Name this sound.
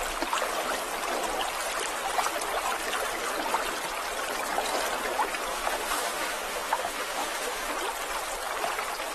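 stream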